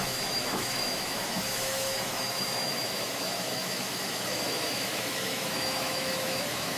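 Vacuum cleaner running steadily: an even rushing noise with a faint high whine.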